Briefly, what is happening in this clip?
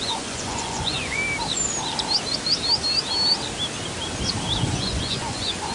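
Several birds chirping and trilling in the bush.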